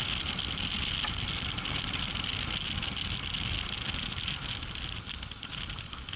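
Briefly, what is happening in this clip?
Yamaha Ténéré 700's parallel-twin engine running as the motorcycle rides along a gravel track.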